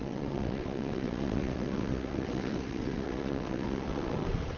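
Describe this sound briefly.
Steady rush of churning white water pouring out below a canal spillway, with wind buffeting the microphone.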